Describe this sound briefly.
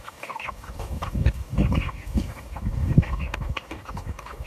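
A flock of broiler chickens clucking softly, with many short calls overlapping.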